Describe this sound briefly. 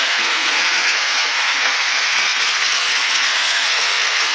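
A large audience applauding loudly and steadily, mixed with laughter.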